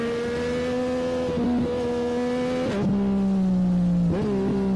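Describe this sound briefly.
Yamaha MT-09's inline three-cylinder engine, loud through an Akrapovic carbon exhaust, heard from on board while riding. The revs climb and fall again and again, with sudden drops in pitch as it shifts gear.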